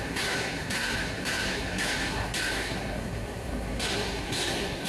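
Hammer blows with a short metallic ring, struck steadily about twice a second, with a pause of about a second partway through.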